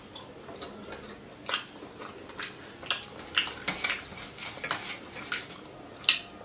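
Close-up eating sounds: chewing and lip smacks on a mouthful of rice and fish eaten by hand, a string of short sharp clicks about one or two a second. Fingers scrape and tap a stainless steel plate while picking up rice.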